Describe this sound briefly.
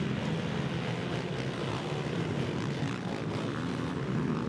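A pack of racing ATVs (sport quads) running at once, many engines overlapping and their pitch rising and falling as riders accelerate and let off.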